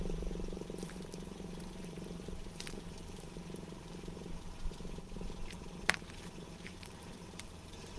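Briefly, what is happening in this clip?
Car engine running low and steady as the tyre rolls slowly over wrapped toy slime packs, with a few sharp crackles and pops as the wrappers are crushed.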